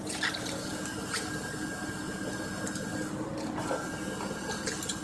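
Purse seiner's engine and deck machinery running steadily, with a few sharp knocks and a thin whine that comes and goes.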